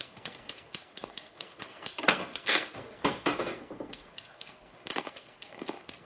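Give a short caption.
Potatoes being peeled and cut by hand: irregular small scrapes and knife clicks on a cutting board.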